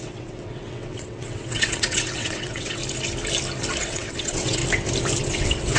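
Water poured from a jug into an enamel pot onto a frozen block of cornelian cherries and sugar: a faint, steady splashing and trickling that starts about one and a half seconds in and keeps going.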